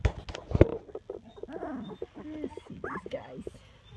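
Two-and-a-half-week-old puppies whimpering and squeaking in many short cries that rise and fall in pitch, with a few sharp knocks in the first second.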